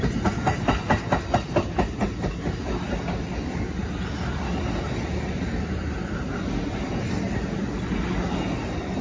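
Amtrak bilevel Superliner passenger cars rolling past close by at speed. A rapid, even run of wheel clacks over the track joints for the first couple of seconds, then a steady rumble of steel wheels on rail.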